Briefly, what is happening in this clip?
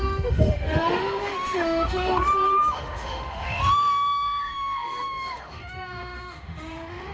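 A little girl's voice over a concert PA, calling out and singing into a microphone, with the crowd cheering around her.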